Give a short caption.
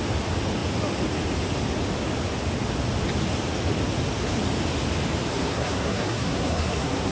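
Wind buffeting the phone's microphone: a steady rushing rumble.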